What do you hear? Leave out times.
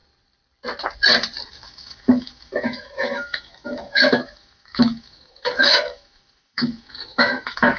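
A metal spatula and tongs knocking and scraping on a cast iron griddle plate as hash browns and bacon are shifted around. The knocks come at irregular times.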